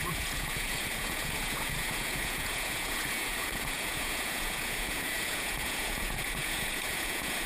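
River rapids rushing steadily, with a couple of light knocks about one and a half and five and a half seconds in.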